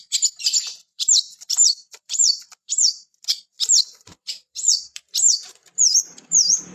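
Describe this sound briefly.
Caged long-tailed shrike singing in a continuous stream.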